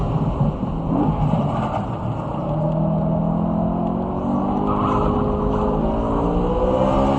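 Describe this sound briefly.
BMW E92 M3's V8 engine at speed on a race track, its pitch rising and falling as it accelerates, shifts and slows.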